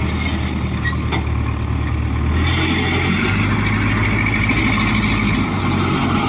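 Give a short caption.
Engine of a tracked rice-hauling carrier running under load as the machine crawls up a riverbank.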